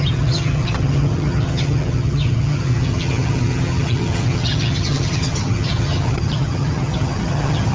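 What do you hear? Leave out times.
Birds chirping now and then in short runs of quick high notes, over a steady low outdoor rumble.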